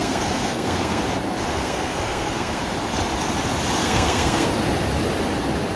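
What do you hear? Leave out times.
Small Black Sea waves breaking and washing up a sandy beach. The surf swells louder and eases off as each wave comes in and spreads over the sand.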